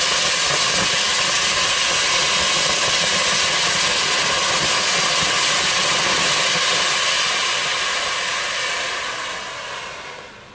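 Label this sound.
firework fountain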